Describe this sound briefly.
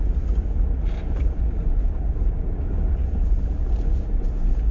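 Jeep Wrangler driving up a snowy off-road trail: a steady low rumble of engine and tyres, with scattered light clicks and rattles.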